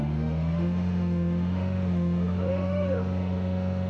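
Motorized bangka's engine running steadily, its pitch edging up slightly about a second in, with people talking over it.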